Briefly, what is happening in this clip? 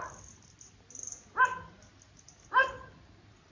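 A dog barking faintly: about a dozen short single barks, spaced unevenly with pauses between them.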